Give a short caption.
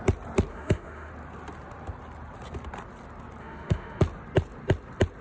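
Hammer driving nails through the edge of a lead pipe-jack flashing on a shingle roof.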